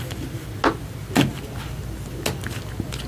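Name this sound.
card holder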